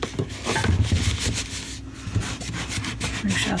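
Hands rubbing and pressing on a small stretched canvas to work out air bubbles under a glued-on paper picture. The rubbing comes in strokes, heaviest about a second in.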